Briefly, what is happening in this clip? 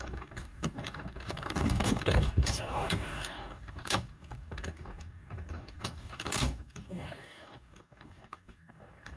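Irregular plastic clicks, taps and knocks as a Kenwood double-DIN head unit in its trim bezel is handled and pressed into the VW Touareg's dash opening.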